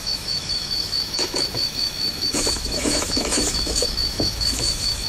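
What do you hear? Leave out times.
Light handling of a metal punch tool and its interchangeable tips.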